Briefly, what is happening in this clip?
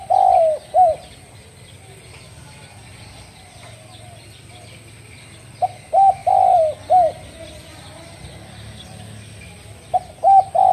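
Spotted dove cooing.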